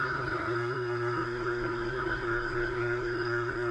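Electric motor and propeller of a HobbyKing Cessna 182 RC seaplane in flight, a steady whine with overtones, with wind rushing over the onboard camera.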